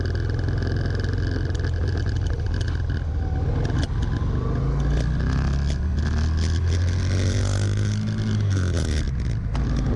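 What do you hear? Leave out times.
Motorcycle engine pulling through the gears.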